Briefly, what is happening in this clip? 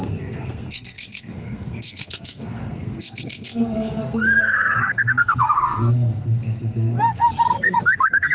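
White-rumped shama singing: a few clusters of sharp clicks.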